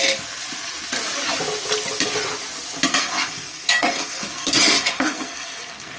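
Masala-coated chicken sizzling as it fries in hot oil in a large aluminium pot. A metal spoon stirs it, with short scrapes and clicks against the pot about once a second.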